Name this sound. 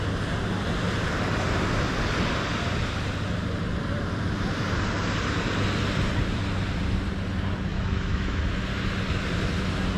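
outdoor ambience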